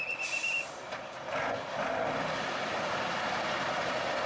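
Tatra 813 trial truck's engine working hard as the truck climbs, swelling in loudness about two seconds in and then holding. A short high steady tone and brief hisses come before it.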